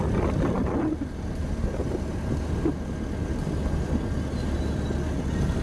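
Steady low rumble of a moving vehicle, with wind noise on the microphone; it drops slightly about a second in.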